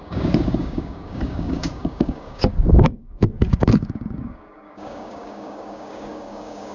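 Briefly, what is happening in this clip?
A series of irregular knocks and thumps, some in quick clusters of several hits.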